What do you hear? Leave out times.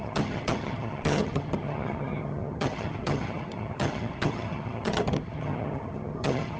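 Daytime fireworks.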